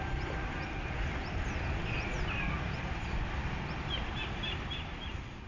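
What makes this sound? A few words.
ambience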